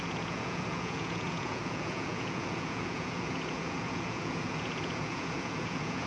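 Diesel engine of a JCB tracked excavator running steadily at an even pitch.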